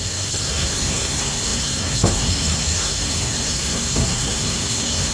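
Steady high hiss throughout, with two faint short metallic clicks about two and four seconds in from the differential ring gear being rocked against its pinion to take up the backlash for the dial indicator.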